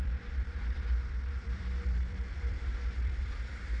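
A car moving slowly, heard from a camera mounted outside on its hood: an uneven low rumble with a faint steady hum above it.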